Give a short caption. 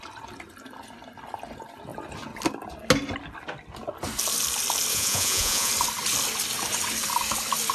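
Raw shrimp being swished by hand in a steel bowl of water in a sink.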